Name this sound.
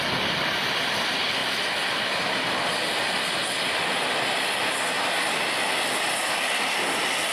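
jet engine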